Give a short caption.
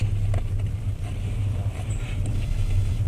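Steady low rumble of a moving passenger train heard from inside the carriage, with faint voices early on.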